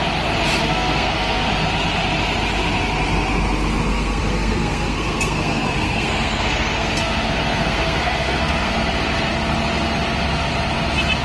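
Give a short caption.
Asphalt paver's diesel engine running steadily as it lays hot-mix bitumen, with a few light clicks over it.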